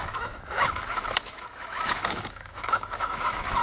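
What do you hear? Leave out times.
Whine of a scale RC crawler's electric motor and gears, heard from a camera mounted on the truck, with scattered knocks and low rumbles as it crawls over rocks.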